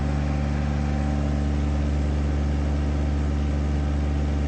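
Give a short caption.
Yanmar 3T68 three-cylinder diesel generator set running steadily at constant speed under the load of a drone battery charger.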